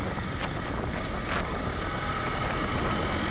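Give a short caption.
Motorcycle riding at speed: the engine running steadily under heavy wind rush on the microphone.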